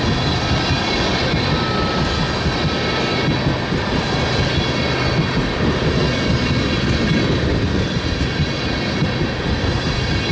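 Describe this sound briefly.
Freight train tank cars rolling past at close range: a steady rumble of steel wheels on rail with occasional clicks. A faint high-pitched squeal comes from the wheels throughout.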